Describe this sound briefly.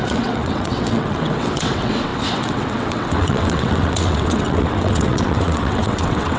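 Wood fire crackling, with scattered sharp snaps and pops over a low steady rush of burning.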